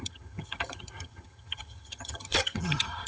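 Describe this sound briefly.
Screwdriver and hand tools clinking and scraping on metal in a car engine bay while prying at a spring hose clamp.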